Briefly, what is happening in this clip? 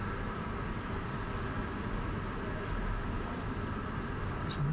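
Steady low background rumble of a large hall.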